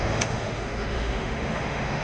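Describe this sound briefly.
Steady city street traffic noise, a low rumble of passing vehicles.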